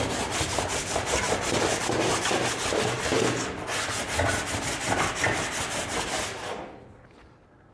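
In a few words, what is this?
hammer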